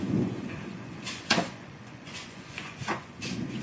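A handful of irregular light taps and knocks over a faint steady background, the sharpest about one and a half seconds in.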